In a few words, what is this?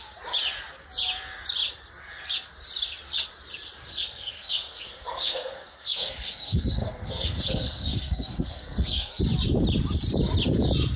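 chirping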